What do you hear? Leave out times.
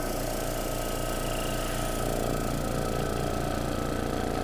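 Vacuum pump running steadily with a fast, even pulsing hum, drawing down an improvised vacuum chamber to degas freshly mixed epoxy.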